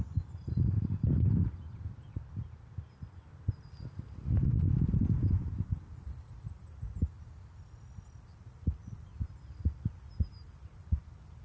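Muffled low rumbling and thumping on the microphone, in two longer stretches near the start and around four and a half seconds in, then single soft thuds about once a second.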